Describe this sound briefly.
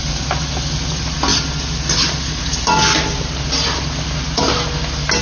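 Cornflake chips deep-frying in hot oil in a steel kadai, sizzling steadily.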